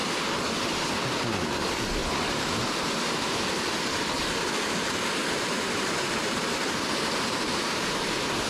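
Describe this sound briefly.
Small waterfall and creek water rushing steadily into a pool, an even constant noise.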